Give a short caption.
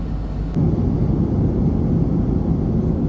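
Steady low roar of airliner cabin noise aboard an Airbus A330.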